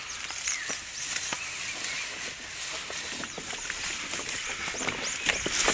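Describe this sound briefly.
Leaves and branches rustling and brushing as people push uphill through dense brush.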